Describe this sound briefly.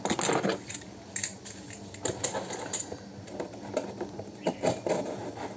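Unboxing handling sounds: a cardboard box and a clear plastic bag being handled, with irregular knocks, scrapes and bursts of rustling and crinkling.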